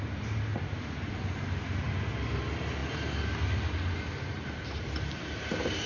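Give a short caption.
Steady low rumble.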